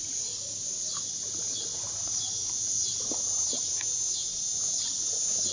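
Steady high-pitched chorus of insects, with faint small splashes and drips of water scattered through it.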